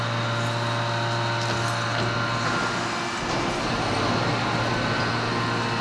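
Steady machine noise from a 2500-ton hot forging hydraulic press line and its forging manipulator at work: a strong low hum of the hydraulic power unit under a whir of several steady tones. The sound changes about three seconds in and gets louder about five and a half seconds in.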